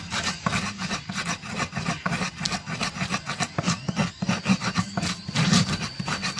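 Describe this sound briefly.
Stone pestle grinding and crushing ingredients in a rough stone mortar (an Indonesian ulekan and cobek).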